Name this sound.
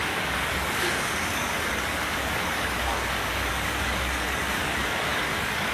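background noise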